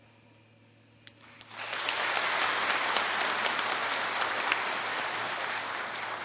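A large audience applauding in a hall. The applause starts about two seconds in after a near-silent moment and fades out near the end.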